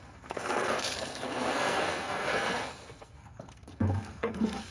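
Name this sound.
rocks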